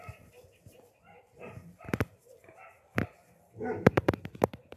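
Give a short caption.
An old dog with its muzzle tied shut with gauze gives short repeated whimpering cries while its tumour-swollen throat is handled.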